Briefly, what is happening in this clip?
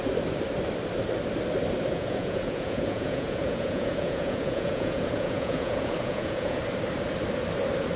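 Small mountain river rushing down its bed, a steady, unbroken rush of water.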